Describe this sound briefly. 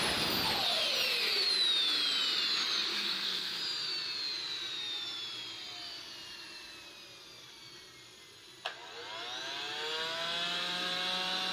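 JETPOL GTM100 micro turbojet shutting down.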